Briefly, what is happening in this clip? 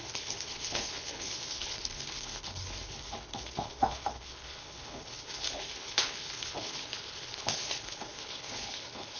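Sliced onions and chopped garlic sizzling in olive oil in a non-stick frying pan, stirred with a wooden spatula that taps and scrapes against the pan.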